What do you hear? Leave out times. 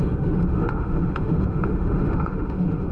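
Steady rumble of wind and road vibration on a handlebar-mounted camera's microphone as a road bike climbs slowly, with scattered sharp clicks.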